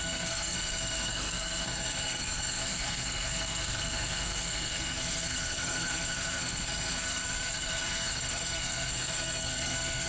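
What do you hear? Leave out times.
Small cue lathe running steadily, its motor giving a constant hum with several steady whining tones, while a leather cue tip is sanded as it spins.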